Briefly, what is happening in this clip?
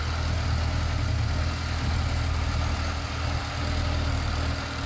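A Kawasaki Ridge side-by-side's engine idling: a steady low rumble that swells and eases a little.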